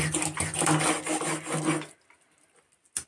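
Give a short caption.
Kitchen knife cutting a whole scaly fish into steaks on a wooden chopping block: scattered knocks and taps of the blade on the wood.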